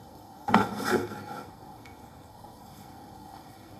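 A utensil clatters and scrapes against a frying pan for about a second as a stuffed chicken thigh is turned in cream sauce. After that there is only faint, steady background noise.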